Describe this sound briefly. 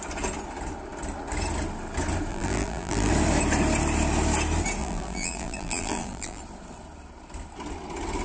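Farm tractor's diesel engine running under load while pulling a tine cultivator through dry soil.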